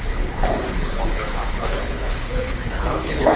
Taipei, Taiwan - At the burger joint in front of the ordering counter